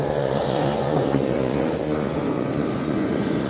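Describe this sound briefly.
Engines of small mini moto race bikes running hard on the track, several at once.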